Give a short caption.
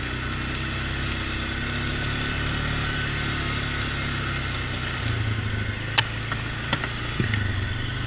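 ATV engine running at low trail speed, its pitch rising and falling with the throttle and easing off briefly a few times. Sharp knocks break in now and then.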